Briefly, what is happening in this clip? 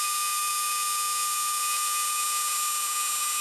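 Steady hiss with a faint thin whine from a small fan drawing away solder smoke, under a few light clicks and taps of hands working wires and components on the amplifier's eyelet board.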